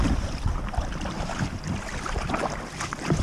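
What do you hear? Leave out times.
Shallow river water running, with wind buffeting the microphone and small splashes as a hand works in the water beside a Chinook salmon lying in the shallows.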